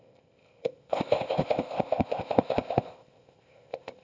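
An airsoft electric rifle firing a rapid burst of about a dozen shots, roughly seven a second, for about two seconds. A few sharp clicks follow near the end.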